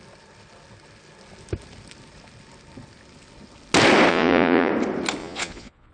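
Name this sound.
rifle shot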